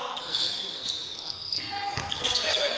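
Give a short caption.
Live basketball game sound in a gym: the ball bouncing on the hardwood court and sneakers squeaking in short sharp chirps.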